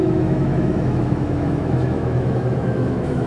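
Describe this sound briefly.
New Flyer D40LF transit bus heard from inside the cabin.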